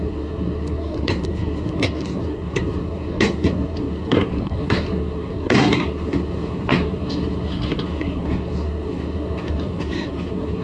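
Hands handling a cardboard camera box as it is opened: a series of sharp taps, clicks and scrapes from the outer sleeve being pried open and the inner box slid out, the loudest about five and a half seconds in, with quieter rustling toward the end. A steady low hum runs underneath.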